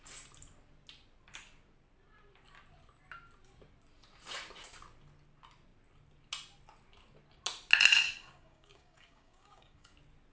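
Cooked sea snails being sucked out of their shells: several short, wet slurps at irregular intervals, the loudest and longest a little after seven and a half seconds in.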